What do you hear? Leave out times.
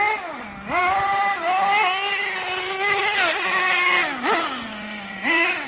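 Nitro engine of a Team Associated MGT 4.6 RC monster truck revving up and down again and again as it is driven hard, its pitch rising and falling with each burst of throttle.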